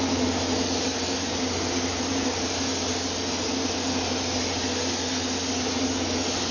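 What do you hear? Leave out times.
Gravity-feed paint spray gun hissing steadily as it sprays, over a steady low hum.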